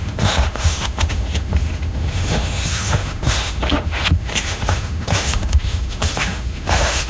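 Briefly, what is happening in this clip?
Sheets of memo-pad paper rustling and sliding against each other as they are leafed through and fanned out by hand, in many short, irregular strokes.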